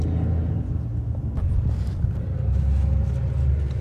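Steady low rumble of a Jeep Wrangler YJ's engine idling, heard from inside the cab, with a couple of faint clicks.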